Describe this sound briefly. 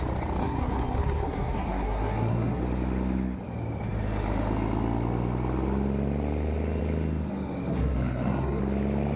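Caterpillar 3406E inline-six diesel of a heavily loaded Peterbilt (103,000 lb gross) pulling through the gears, running through 6-inch stacks and an Aero Turbine 5050XL muffler. The revs climb.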